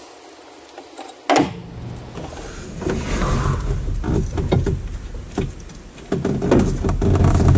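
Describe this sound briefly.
A wrench and gloved hand working at an Argo ATV's transmission drain plug: scattered metal clinks and scraping.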